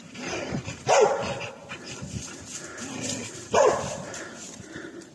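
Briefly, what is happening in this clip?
Hunting dog barking in bouts of several quick barks with short pauses between, baying at a wounded wild boar that it holds in the undergrowth.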